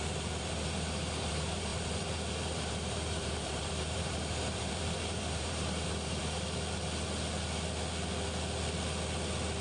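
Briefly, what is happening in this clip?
Cessna 172's piston engine and propeller running steadily in cruise flight, heard from on board as a loud, even drone with a deep hum and a constant rush of air noise.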